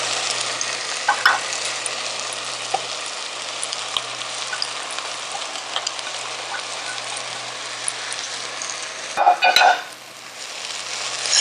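Onions, green chilies and oil sizzling on high heat in a pot as shredded boiled chicken is scraped in from a plate. It is a steady sizzle with scattered clicks of the spoon and spatula, and a short run of knocks near the end after which the sizzle briefly drops quieter.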